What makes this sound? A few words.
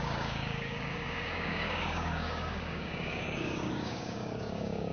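motor vehicle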